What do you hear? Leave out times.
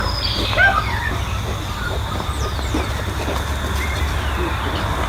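Wild birds chirping and calling in short notes.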